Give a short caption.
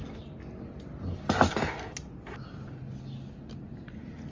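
Metal ladle and spoon knocking and scraping against an aluminium pot while thick cornmeal porridge is scooped out: a few sharp clinks.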